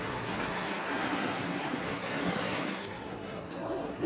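A van driving past on a busy shopping street, its road noise swelling over the first second and fading about three seconds in, with passersby talking.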